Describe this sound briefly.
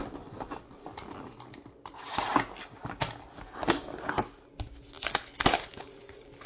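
Clear plastic shrink-wrap and foil trading-card packs crinkling and tearing as a sealed 2013-14 Panini Select box is unwrapped and its packs are pulled out and stacked. Irregular sharp crackles come one after another.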